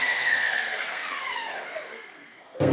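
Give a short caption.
A superbike revved on a stand.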